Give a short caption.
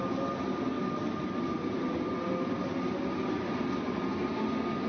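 Electric suburban trains on an elevated line: one runs past along the far track while another approaches. A steady rail rumble carries motor whines that glide in pitch.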